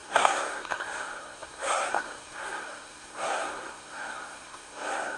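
Heavy breathing of a runner on a steep mountain trail: hard, noisy breaths about every second and a half.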